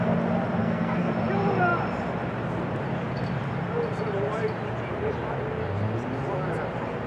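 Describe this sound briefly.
Scattered shouts and calls of players and coaches across an outdoor lacrosse field, with a steady low hum underneath.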